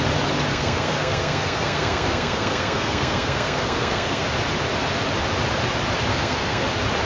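Waterfall on a mountain creek: a steady rush of water pouring over rock ledges into a pool, fading out near the end.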